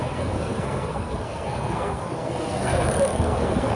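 A stream of small motorcycles passing close by, a steady mix of engine drone and tyre noise that grows slightly louder near the end.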